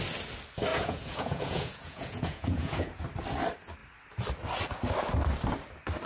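Packaging being handled: scattered rustles and light knocks, then a cardboard mailer set down on a table with a soft thump near the end, and hands sliding over it.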